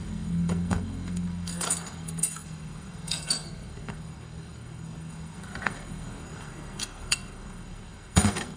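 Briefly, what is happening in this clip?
Metal tools and parts clinking and knocking on a steel workbench while an Isuzu 4JA1 diesel injection pump is being worked on, with sharp ringing clinks scattered throughout.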